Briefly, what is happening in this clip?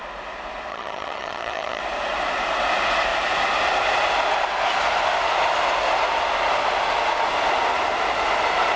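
Long freight train of tank, car-carrier and sliding-wall wagons rolling past on a mainline track.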